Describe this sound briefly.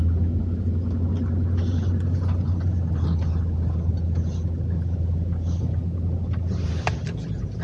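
Car on the move heard from inside the cabin: a steady low rumble of engine and road noise.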